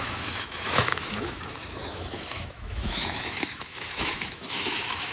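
Footsteps through dry, dead grass, with a papery rustling and crackling, and camouflage clothing and gear brushing along as the walkers move.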